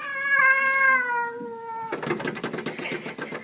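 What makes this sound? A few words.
cat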